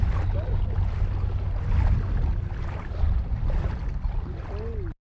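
Legs wading through shallow water with repeated sloshing, splashing steps, over a steady low rumble of wind on the microphone. Near the end the sound cuts out suddenly, then returns much quieter.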